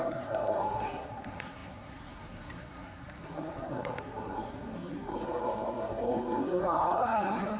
Tehran, Masjed, Iran - Singing of a Prayer
استان تهران, ایران